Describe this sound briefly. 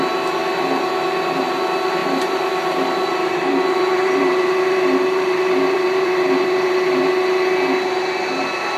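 Harrison M500 centre lathe running with its chuck spinning.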